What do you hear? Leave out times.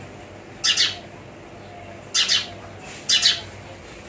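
House sparrow chirping.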